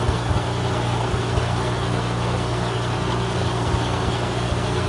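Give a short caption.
Farmall M tractor's four-cylinder engine running steadily, belted to a Belsaw circular sawmill.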